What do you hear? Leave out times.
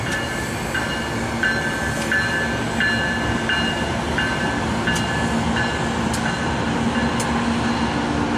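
Ferromex diesel-electric freight locomotives passing close by, engines running and wheels rolling on the rails.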